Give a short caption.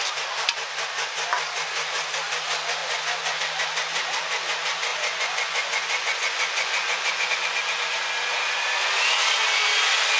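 Super stock diesel pickup truck engine running with an even pulsing and a faint whine.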